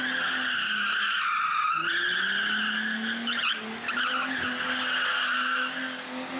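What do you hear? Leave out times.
Ford Mustang spinning donuts.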